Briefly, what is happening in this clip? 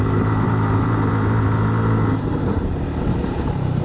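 Motorcycle engine running while being ridden.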